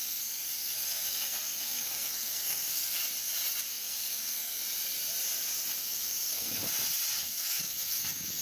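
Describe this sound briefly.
Plasma arc of a StyleCNC STP1530R CNC plasma cutter cutting metal plate.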